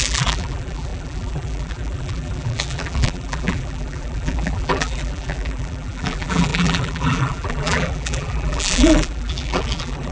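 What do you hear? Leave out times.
Irregular small crackles, clicks and crinkles of slime and shaving-cream foam being handled and spread with a silicone spatula on a clear plastic sheet.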